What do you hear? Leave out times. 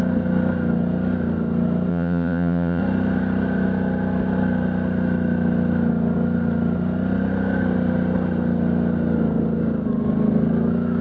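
Can-Am Outlander ATV engine running at a steady pace while riding.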